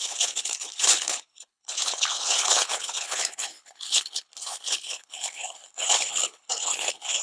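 Clear cellophane gift bag crinkling as it is handled and shaped around a gift, in uneven spells with brief pauses. A soft knock near the end.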